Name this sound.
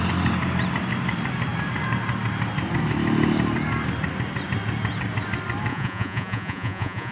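engine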